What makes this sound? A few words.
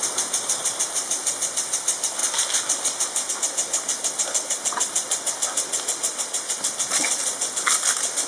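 sprinkler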